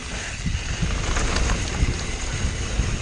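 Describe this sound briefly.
Wind buffeting the microphone of a camera on a descending mountain bike, over the steady rumble of knobby tyres rolling on packed dirt, with scattered small clicks and rattles from the bike and loose stones.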